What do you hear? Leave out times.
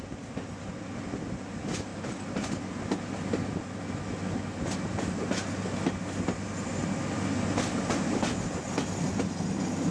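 Class 55 Deltic diesel locomotive on the move: the steady low drone of its Napier Deltic engines, with the wheels clicking irregularly over rail joints.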